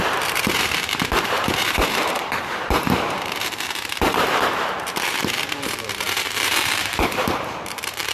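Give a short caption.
Fireworks going off: shots launched from the ground burst overhead in a string of sharp bangs at uneven intervals, with crackling and hiss between them.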